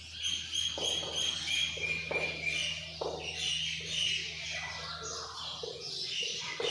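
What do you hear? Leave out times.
Whiteboard marker writing a word: a string of faint strokes.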